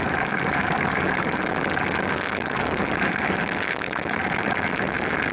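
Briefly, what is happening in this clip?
Racing kart engine running at speed, heard from a camera mounted on the kart, under a steady rush of wind and road noise.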